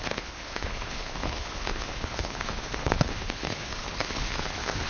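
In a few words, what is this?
rain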